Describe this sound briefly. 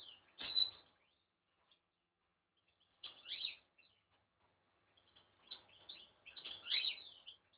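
European goldfinches calling from a cage.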